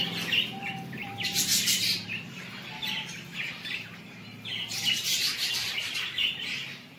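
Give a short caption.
Caged budgerigars chirping and chattering in many short, quick calls, over a steady low hum.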